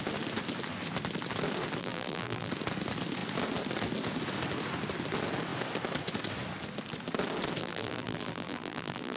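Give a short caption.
Fireworks going off: a dense, continuous crackling and popping of many bursts overlapping.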